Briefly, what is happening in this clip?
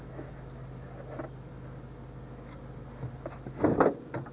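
Car engine running steadily, heard from inside the cabin.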